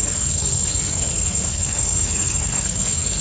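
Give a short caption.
Insects droning steadily in one unbroken high-pitched tone, over a steady low rumble, with a few faint ticks.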